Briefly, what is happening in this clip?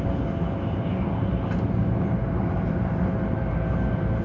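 Steady interior running noise of a Taiwan High Speed Rail 700T trainset at speed, heard from a passenger seat: a dense rumble with a low hum and a whine that slowly drops in pitch.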